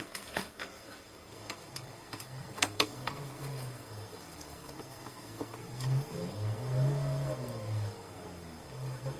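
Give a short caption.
Sharp clicks and knocks of plastic printer parts being handled inside an HP LaserJet Pro M278-M283 while it is taken apart.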